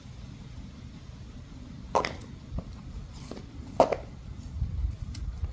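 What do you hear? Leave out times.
Large hand-held garden shears snipping bush twigs.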